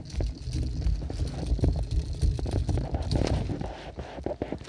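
Handling noise from a covered recording phone: irregular rubbing, knocks and low rumbling thumps against the microphone.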